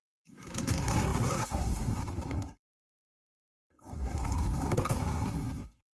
Sound effects > Other
Stone muted - Scraping with grass
Granular stone pushed onto a stone and grass surface. * No background noise. * No reverb nor echo. * Clean sound, close range. Recorded with Iphone or Thomann micro t.bone SC 420.